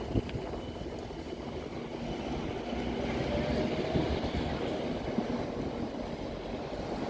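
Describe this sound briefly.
Busy city road traffic: double-decker buses and taxis running past in a steady rumble of engines and tyres.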